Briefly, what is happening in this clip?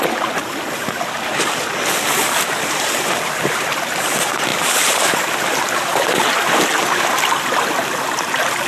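Tall weeds and brush rustling and snapping against the phone as someone pushes on foot along an overgrown irrigation ditch, with scattered footsteps over a steady hiss.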